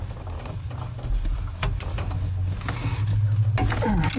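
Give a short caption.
Hand wrench work on the bolts of a dozer's transmission pump mounting plate: a few sharp metallic clicks and taps of a steel wrench on bolts.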